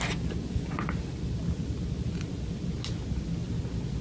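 A few faint, sharp clicks and taps: a pair about a second in and another near three seconds in, from a clear acrylic quilting ruler being set down and handled on tissue pattern paper on a table.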